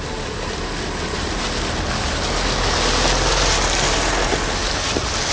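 Vehicle driving on a rough, unpaved mountain road: a steady rush of tyre and road noise that grows a little louder toward the middle.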